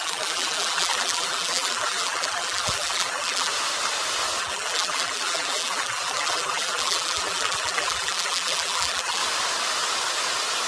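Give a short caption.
A steady, even hiss, like rushing water, unchanging throughout.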